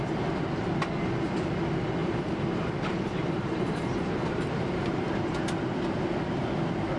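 Boeing 747-8 cabin noise in cruise: the steady rumble of airflow and engines, with a few faint clicks.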